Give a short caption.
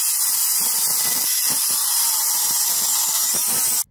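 Angle grinder cutting through a steel bar.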